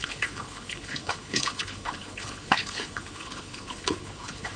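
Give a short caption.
A beagle eating from a slow-feeder bowl.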